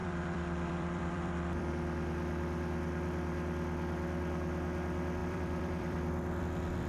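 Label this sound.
paramotor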